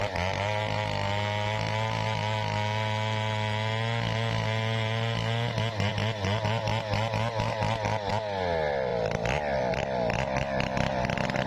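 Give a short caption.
Large two-stroke Stihl chainsaw running under load, cutting into a hardwood tree trunk, its pitch wavering as the chain works through the wood.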